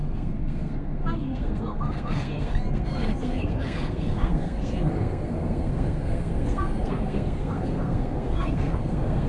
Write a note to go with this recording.
from Qufu Road station to Dashijie station, Binaural recording, Zoom H6+ Soundman OKM II